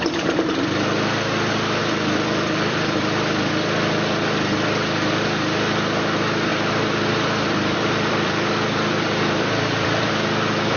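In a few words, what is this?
lawnmower engine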